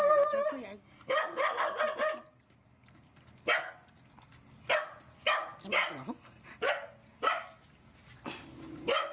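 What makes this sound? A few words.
dog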